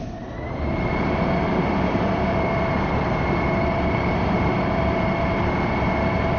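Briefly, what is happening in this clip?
Tractor-driven Gehl 100 grinder-mixer running with a steady hum.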